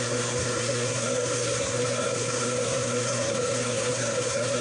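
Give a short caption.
Steady mechanical hum with a constant low drone and a few fixed tones, level and unchanging throughout.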